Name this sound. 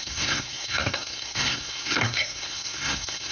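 cleaver chopping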